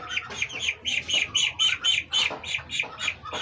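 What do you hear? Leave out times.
Young ducks peeping.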